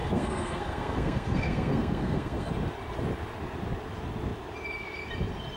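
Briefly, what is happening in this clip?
Irish Rail 121 class diesel locomotive running with its train.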